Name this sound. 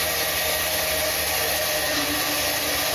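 blender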